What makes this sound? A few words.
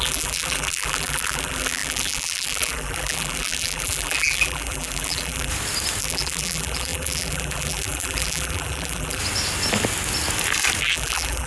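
food packaging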